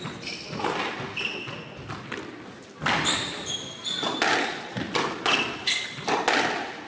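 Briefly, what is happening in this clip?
Squash rally: the ball struck by rackets and hitting the court walls in a run of sharp impacts, with players' shoes squeaking on the wooden floor.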